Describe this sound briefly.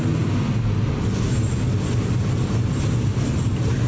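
Freshly built turbocharged SML race engine running on an engine dyno in its first warm-up after start-up, its note stepping up and back down a couple of times.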